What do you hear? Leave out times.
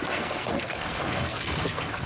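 Water slapping and splashing against the hull of a Hobie sailing kayak trimaran under way in a chop, with irregular sharper splashes now and then, over steady wind noise on the microphone.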